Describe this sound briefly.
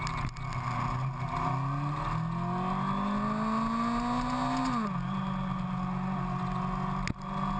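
Yamaha FZX250 Zeal's inline-four engine running on the road, its note rising and falling slowly with the throttle.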